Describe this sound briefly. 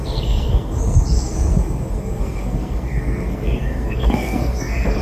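Songbirds singing in woodland, a steady run of short chirps and warbled phrases from more than one bird, over a low rumble of outdoor background noise.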